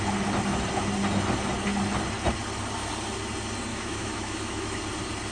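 1990s Husqvarna front-loading washing machine running mid-wash. A steady hum stops a little over one and a half seconds in, a single knock follows, and the machine's steady running noise carries on.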